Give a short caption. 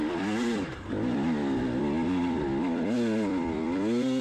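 Dirt bike engine being ridden, its pitch rising and falling over and over as the throttle is opened and closed.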